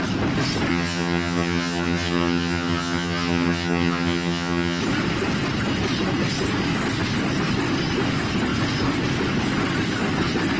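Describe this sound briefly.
Freight train of empty flat wagons rolling past: a steady rumble and clatter of steel wheels on rail.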